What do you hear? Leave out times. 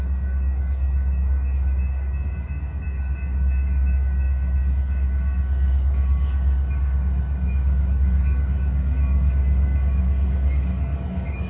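Freight train on the rails.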